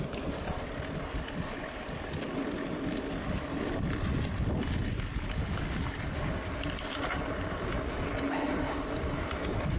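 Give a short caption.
Wind buffeting the microphone while a mountain bike rolls along a dirt trail: a gusting rumble from the knobby tyres and air, broken by a few sharp clicks and rattles.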